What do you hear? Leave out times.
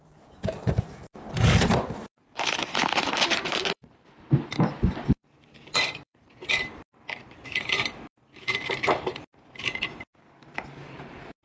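Food containers being handled and stocked: plastic and glass containers set down, lids pressed on and fitted, and packaging handled. It comes as a run of clicks, knocks and short rustles, broken by abrupt silent gaps.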